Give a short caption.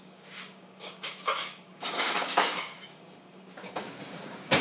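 Kitchen handling sounds: cutlery and kitchenware clattering and rustling in a scatter of short bursts.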